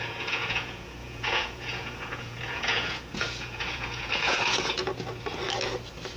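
Irregular light clattering and rustling of things being handled on a table, loudest about four and a half to five and a half seconds in, over a faint low hum that pulses on and off about once a second.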